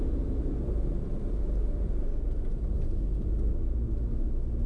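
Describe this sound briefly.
A road vehicle under way at steady speed: a continuous low engine and road rumble, with the engine's pitch drifting slightly up and down.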